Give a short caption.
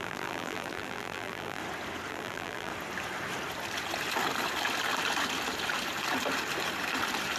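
River water rushing steadily through and around a small sluice box set in the current, with splashes now and then as gravel is poured from a bucket into the box.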